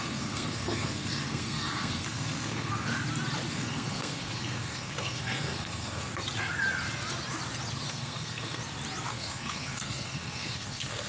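Outdoor background: faint short bird chirps over a steady low hum and a steady high-pitched hiss, with a few soft clicks scattered through.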